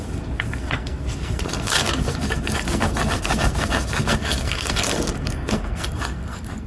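A plastic scraper is pushed along a filled plastic piping bag on parchment paper: a rapid run of small crinkles and scrapes from the plastic bag and paper, with a sharper knock about one and a half seconds in.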